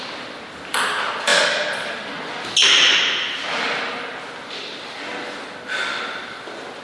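Three sharp knocks that ring in a large hall: one about a second in, another half a second later, and the loudest near three seconds. After them the hall is quiet.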